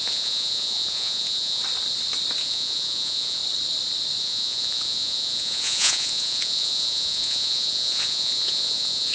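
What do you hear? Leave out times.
Steady, high-pitched chorus of forest insects droning without a break.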